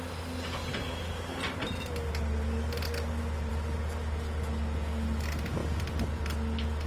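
JCB tracked excavator's diesel engine working under hydraulic load as the bucket digs into soil. About two seconds in, the engine labours harder, its note dipping slightly and growing louder, with scattered clicks and creaks.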